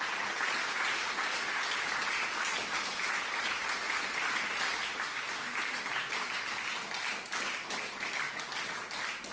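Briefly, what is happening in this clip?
Audience applauding after a concert piece: a short hush.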